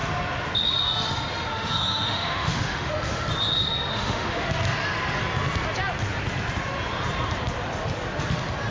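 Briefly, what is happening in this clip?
Echoing sports-hall din from several volleyball matches at once: the ball being hit and bouncing on hard court floors, players calling and voices in the background, with a few short high squeaks.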